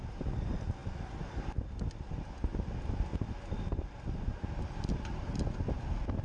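Wind buffeting the microphone of a camera on a mountain bike ridden at racing speed, a steady low rumble.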